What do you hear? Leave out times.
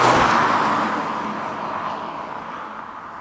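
A 2022 Mazda MX-5 roadster with a 1.5-litre four-cylinder engine drives past.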